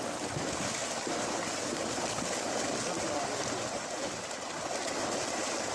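Many fish thrashing at the surface inside a net drawn up in shallow pond water, a steady dense splashing.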